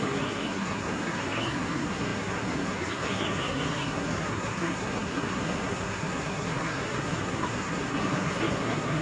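Steady outdoor background hiss with faint, short high bird chirps a few times, in little runs of three or four, and a brief knock just after the start.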